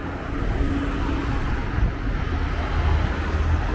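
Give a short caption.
Street traffic: cars driving past on the road, their sound swelling and fading.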